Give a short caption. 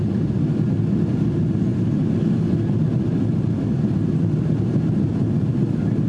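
Steady low rumble of a Boeing 777-200's jet engines and airflow, heard from inside the passenger cabin as the airliner climbs through cloud after takeoff.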